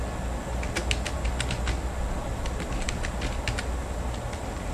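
Computer keyboard being typed on in two quick runs of keystrokes, about a second in and again about three seconds in, over a steady low hum.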